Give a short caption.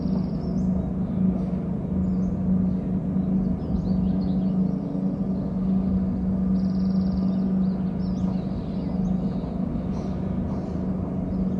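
Outdoor nest-cam sound: a steady low hum under a haze of noise.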